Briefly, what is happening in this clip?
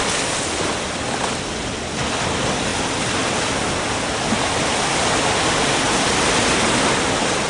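Ocean surf breaking on a flat sandy beach, a steady roar of water that swells and eases as waves come in, with wind buffeting the microphone.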